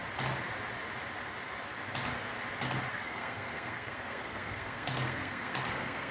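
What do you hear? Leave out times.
Computer mouse clicking: about seven faint, sharp clicks, several in close pairs, over a faint steady room hum.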